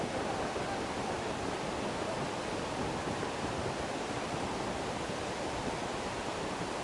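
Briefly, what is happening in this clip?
Iguazu Falls' cascades pouring: a loud, steady, unbroken rush of falling water.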